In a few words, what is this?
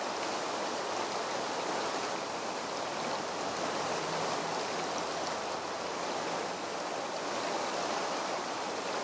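stream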